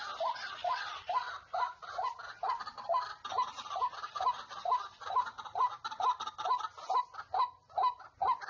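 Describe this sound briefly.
Lure-call recording of white-breasted waterhens calling.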